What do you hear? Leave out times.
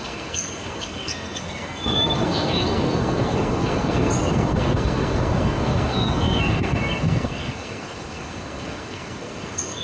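Small songbirds chirping and twittering over outdoor city ambience.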